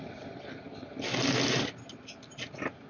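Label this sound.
sewing machine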